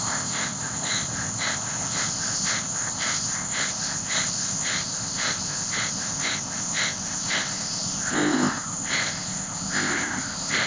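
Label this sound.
breathing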